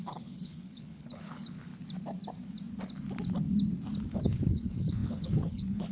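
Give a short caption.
Domestic hens clucking low and continuously to ducklings they have adopted.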